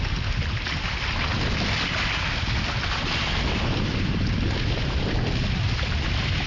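Water rushing and spraying off the hulls of a small sailing catamaran under way, with heavy wind rumble on the microphone. The hiss of the spray swells in the middle.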